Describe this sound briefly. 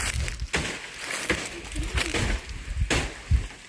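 Footsteps pushing through undergrowth: dry leaves crunching, twigs snapping and plants brushing close past the microphone, in irregular steps.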